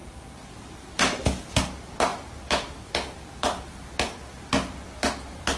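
A cat's paw slapping against a person's outstretched hand, a sharp pat about twice a second, a dozen or so times, starting about a second in.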